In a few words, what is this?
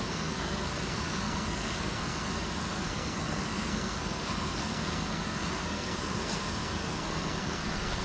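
fire hose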